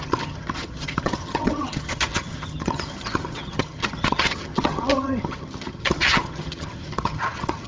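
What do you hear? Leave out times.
Tennis rally on a clay court: sharp racket strikes on the ball and ball bounces, with the players' shoes scuffing on the clay between shots.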